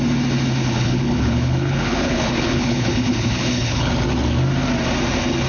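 Chevrolet 5.7-litre V8 running at a bad, uneven idle, its note shifting a couple of times. The engine is running lean from a big vacuum leak, found to be a leaking o-ring around the fuel injector assembly in the upper intake manifold, and is misfiring.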